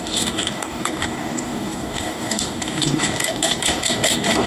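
A brass end cap being screwed by hand onto a renewable cartridge fuse, giving light, irregular metallic clicks that come faster in the second half.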